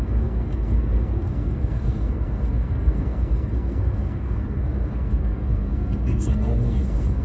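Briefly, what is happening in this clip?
Steady low road and engine rumble heard inside the cabin of an Infiniti Q50 Red Sport 400, with its twin-turbo 3.0 V6, cruising on a snow-covered highway. A few faint clicks sound now and then.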